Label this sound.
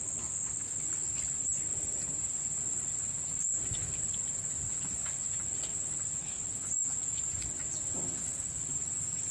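insect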